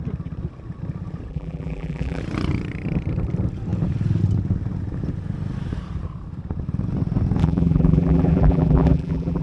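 Motorcycle being ridden along a rough gravel road: engine and road rumble, swelling louder for a second or two late on.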